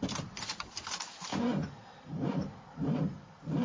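1977 GMC truck's engine cranking on the starter without catching, turning over in uneven, labouring surges about every half second to a second, with sharp clicks among them. The owner blames the hard cranking on ignition timing set too far advanced.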